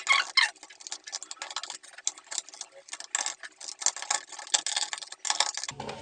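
Screws being driven into a plastic modular switch board with a hand screwdriver: a run of small, irregular clicks and ticks from the screwdriver and screw turning against the plastic.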